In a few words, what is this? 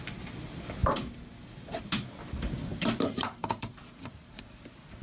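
handling noise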